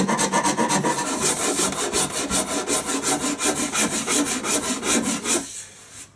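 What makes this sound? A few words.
wood rasp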